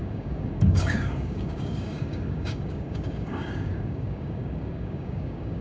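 A single sharp hammer strike about a second in: a small ball-pein hammer hitting an insulated ring crimp terminal on a workbench to crimp it onto a wire, with a short ring after the blow. Faint low background noise follows.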